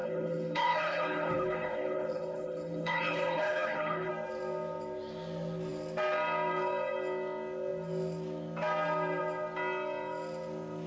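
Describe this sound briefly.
Three swinging church bells, cast in 1640, 1838 and 1851 and tuned to A sharp, B and D sharp, ringing in full swing.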